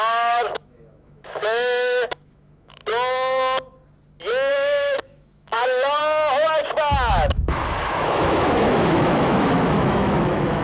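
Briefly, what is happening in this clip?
Missile launch.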